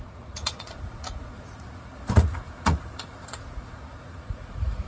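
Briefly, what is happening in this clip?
Metal tools and small parts clinking and knocking as they are handled on a workbench, in scattered clusters.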